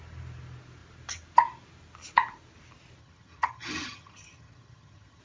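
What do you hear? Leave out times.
Newborn baby hiccupping.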